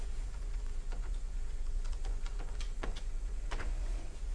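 A few faint, scattered clicks of a computer keyboard and mouse being worked, over a low steady hum.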